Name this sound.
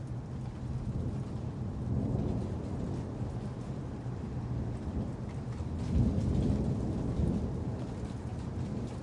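rain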